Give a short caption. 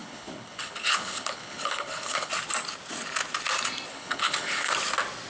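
Miniature porcelain tea set pieces clicking and tapping as fingers handle them and lift them out of their fitted tray.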